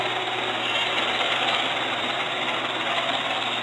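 Robot vacuum cleaner running with a steady motor and brush hum.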